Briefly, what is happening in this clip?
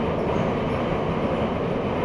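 Metro train running between stations, heard from inside the car: a steady, loud rumble of wheels on the rails and running gear.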